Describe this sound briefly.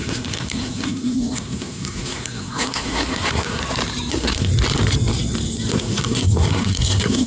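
Plastic zip-lock bag crinkling and rustling as it is handled inside a fabric stuff sack, with scattered clicks and knocks.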